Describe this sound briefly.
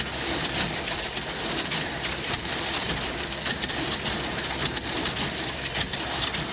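New Holland Super 66 small square baler running.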